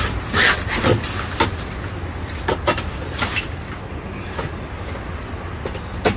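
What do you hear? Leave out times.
Handling noises from tent gear being threaded and fitted.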